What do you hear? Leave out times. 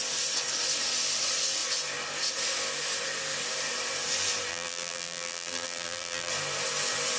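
Starq W3A electric pressure washer running steadily, its motor and pump giving a constant hum under the hiss of the high-pressure water jet spraying a motorcycle's rear wheel.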